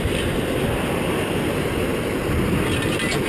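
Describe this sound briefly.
Steady low rumble of wind buffeting the microphone over the wash of surf on a beach.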